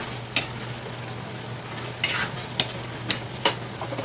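Metal spatula stirring chicken stew in a metal wok, scraping and clinking against the pan about five times, over a steady sizzle of food cooking on the burner.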